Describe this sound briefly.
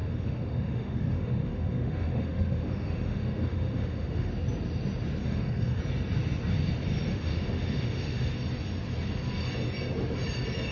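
Freight train of open-top hopper cars rolling past, a steady rumble of steel wheels on the rails.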